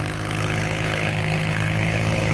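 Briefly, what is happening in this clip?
Competition garden tractor's engine running hard at high revs while dragging a weight-transfer pulling sled.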